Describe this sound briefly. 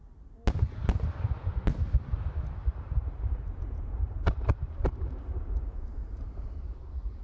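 Aerial firework shells bursting overhead.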